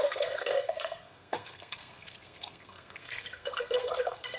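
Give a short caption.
Salt brine poured from a glass jar through a stainless steel canning funnel into a jar packed with sliced red onions, splashing and trickling in two pours with a short pause and a light knock between them. This is the brine going onto the onions for fermenting.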